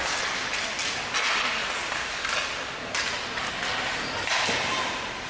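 Ice hockey play: several sharp knocks and thuds of puck and sticks striking the boards, over a steady noisy hiss of the rink.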